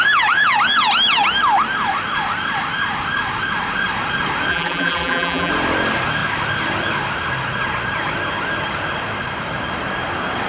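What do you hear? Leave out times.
A vehicle engine runs and rises in pitch as it pulls away.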